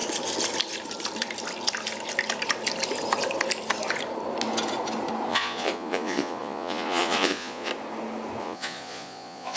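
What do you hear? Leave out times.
Water poured from a bottle into an aluminium mess tin of uncooked rice, splashing and swishing over the grains, with many small clicks of rice against the metal.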